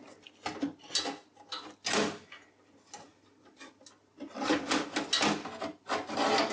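Motherboard being worked loose and lifted out of a small-form-factor desktop's sheet-steel case: irregular scrapes, clicks and knocks of the board against the case, in several short clusters.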